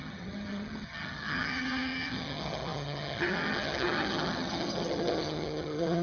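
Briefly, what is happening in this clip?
Small 1400cc-class rally cars driven hard on a gravel forest stage, one clip after another. The engines rev high, the pitch climbing and dropping sharply at each gear change, and the tyres scrabble on loose gravel.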